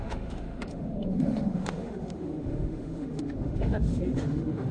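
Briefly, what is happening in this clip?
Toyota Aygo's 1.0-litre three-cylinder engine.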